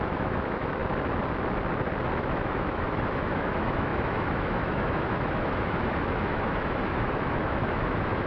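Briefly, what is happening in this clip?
Onboard-camera sound of an FPV drone in flight: a loud, even rush of wind and propeller noise with a faint steady motor hum.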